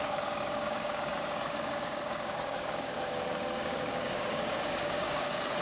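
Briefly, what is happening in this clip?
Valtra tractor's diesel engine running as the tractor drives and turns on a dirt farm road, growing steadily louder as it comes closer.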